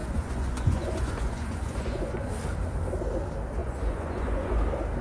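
Pigeons cooing over a steady low rumble.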